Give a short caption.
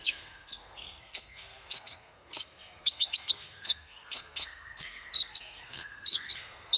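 Male van Hasselt's sunbird (kolibri ninja) singing: a quick run of sharp, high chirps.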